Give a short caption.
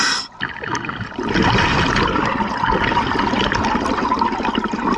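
Muffled, churning water noise from a diver moving through the water with an underwater camera.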